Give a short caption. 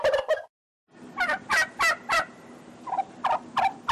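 Male turkeys gobbling: quick runs of warbling, falling call notes in several separate bursts, with abrupt breaks between them.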